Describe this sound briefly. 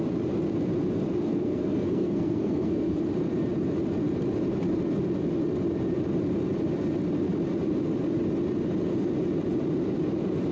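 Steady drone of a Boeing 737-800's CFM56-7B turbofans and the airflow, heard inside the passenger cabin during the climb after takeoff.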